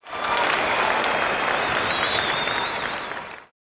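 Audience applause, many hands clapping, with a high wavering whistle over it about halfway through, fading out shortly before the end.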